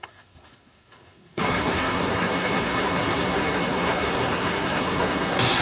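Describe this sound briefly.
Military truck engine running, heard close.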